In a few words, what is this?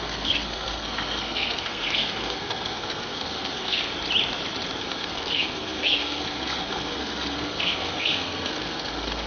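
insect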